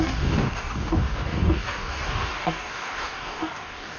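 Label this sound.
wind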